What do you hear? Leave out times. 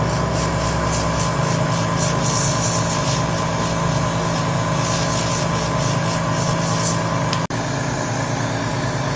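Oxygen facial machine's handheld applicator spraying pressurized oxygen and serum onto the skin: a hiss that comes and goes in spurts over a steady machine hum.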